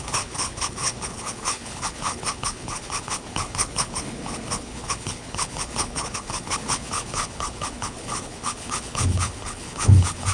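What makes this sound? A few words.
pencil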